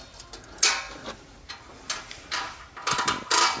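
Hand ratchet clicking in short spells as the exhaust mounting bolts are loosened, a few clicks about a second in and a quicker run of them near the end.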